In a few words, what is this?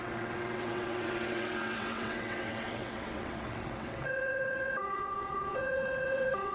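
police siren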